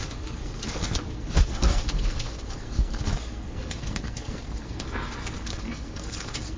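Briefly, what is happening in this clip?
Rustling and crinkling of loose pipe tobacco and its packaging being handled while a pipe is packed, in scattered bursts.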